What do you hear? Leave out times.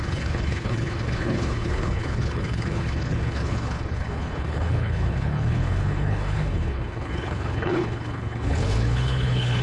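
Mahindra MM540 jeep engine running while the jeep is driven.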